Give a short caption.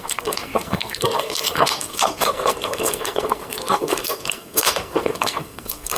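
Shell of a raw prawn cracking and crinkling as it is peeled by hand close to a clip-on microphone: a long, irregular run of sharp crackles and clicks.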